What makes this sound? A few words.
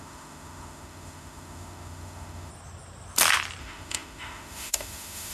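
gunshot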